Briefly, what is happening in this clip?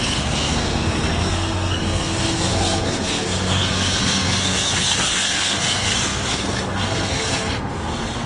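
Arrma Infraction 6S RC car being driven hard on asphalt: a loud, high squeal that wavers up and down over and over as the tires slide and the motor speeds up and slows, over a steady rush of tire noise.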